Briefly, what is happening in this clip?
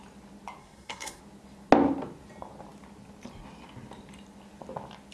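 Close-up eating sounds of biryani eaten by hand: chewing, with a handful of short clicks and clinks of fingers and dishes against the tray and a glass bowl, over a faint steady hum.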